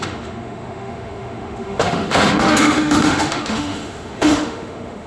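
C/Z purlin cold roll forming machine running with a steady hum. About two seconds in comes a cluster of loud metal clanks and bangs lasting over a second, then one sharp knock near the end, as the cut-off and punching station works the steel purlin.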